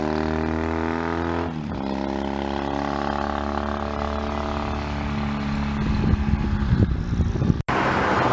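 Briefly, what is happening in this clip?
2005 Triumph Thruxton's parallel-twin engine through a one-off TT exhaust with Lossa Mini reverse-cone silencers.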